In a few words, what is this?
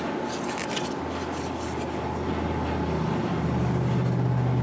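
mechanical hum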